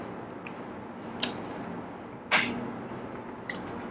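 A few faint, scattered keystrokes on a computer keyboard, the one about two and a half seconds in the loudest.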